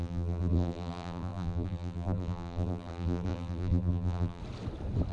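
Heavy wind buffeting the microphone, with sea water sloshing and splashing against a kayak in choppy water.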